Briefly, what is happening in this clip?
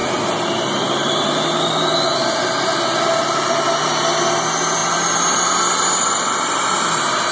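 Dodge Challenger SRT8's Hemi V8 making a full-throttle dyno pull on the rollers.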